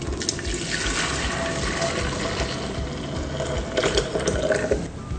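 Potato cooking water poured from a pressure cooker into a plastic blender jar, splashing and filling steadily. It stops shortly before the end.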